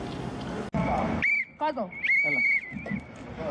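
Sneakers squeaking in short, repeated chirps during a basketball game, starting about a second in.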